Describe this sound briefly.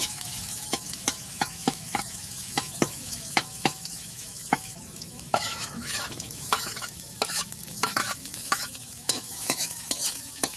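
Chopped garlic and onion sizzling in hot oil in a metal wok, with a metal spoon stirring and scraping, clicking against the pan again and again.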